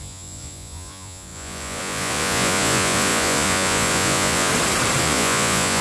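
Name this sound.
rain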